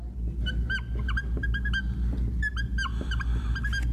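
Dry-erase marker squeaking on a whiteboard as letters are written: a quick run of short, high-pitched chirps over a steady low rumble.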